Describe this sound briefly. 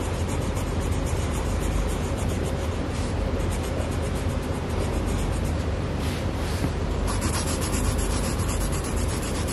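Coloured pencil scratching on paper in quick back-and-forth shading strokes, filling in an area with steady, continuous rubbing.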